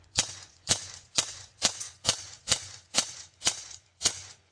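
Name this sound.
air pistol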